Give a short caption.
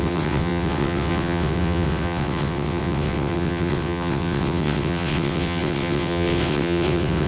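Steady low rumble of a busy street food stall, with indistinct voices in the background, while eggs fry on a large flat griddle.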